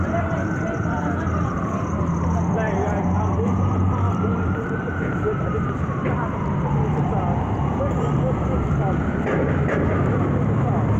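An emergency vehicle siren wailing, its pitch slowly rising and falling about every four to five seconds, over city street traffic noise.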